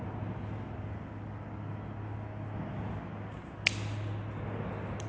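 Marker working on a whiteboard: a sharp tap about four seconds in as a dot is marked, and two lighter ticks near the end, over a steady low hum.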